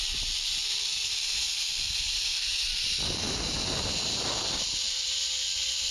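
Zip wire trolley running along its steel cable, a steady hiss with wind rumbling on the microphone; the rush grows louder for a couple of seconds about three seconds in, and a faint steady whine runs through the second half.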